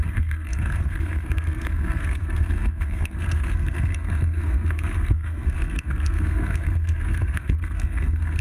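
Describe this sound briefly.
Steady, heavy low rumble of wind buffeting and ride vibration on a seat-post-mounted GoPro Hero 2's microphone while cycling, with a lighter rushing noise above it.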